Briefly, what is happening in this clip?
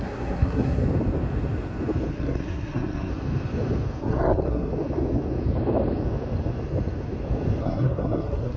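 City ambience heard from high up: a steady low rumble of distant traffic and city noise.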